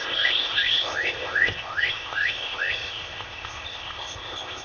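A bird singing faintly: a run of about eight quick rising notes, two to three a second, that stops about three seconds in, leaving only faint high calls over a low outdoor hush.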